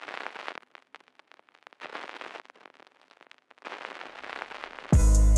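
Irregular bursts of crackling noise with scattered clicks. About four and a half seconds in, a much louder hip-hop beat with heavy bass and drum hits starts.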